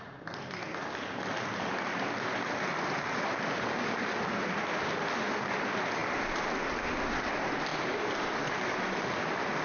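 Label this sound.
applause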